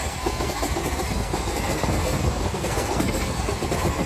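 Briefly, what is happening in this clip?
A train hauled by an electric locomotive, with a rake of yellow coaches, passing close by: the wheels running on the rails.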